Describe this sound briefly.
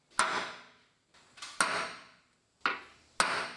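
Hammer striking a center punch on a semi truck's half fender: about two dozen sharp ringing blows, often in quick pairs, marking a hole position for drilling.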